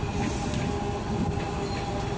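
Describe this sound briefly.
Washington Metro train running at the station, a steady low rumble with a faint steady hum over it.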